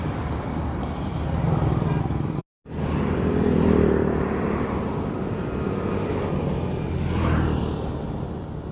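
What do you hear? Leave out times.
Expressway traffic noise: a steady low rumble of vehicles driving past.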